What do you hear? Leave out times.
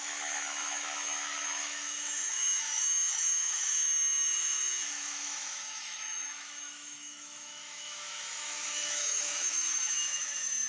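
Align T-Rex 550E electric RC helicopter in flight: a steady high motor whine over the whir of the rotor blades. The sound swells and fades several times and sweeps in pitch as the helicopter moves and tips through flips and inverted flight.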